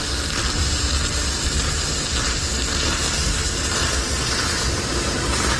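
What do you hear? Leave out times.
MIG welding arc laying one long continuous bead on a billet aluminium engine block.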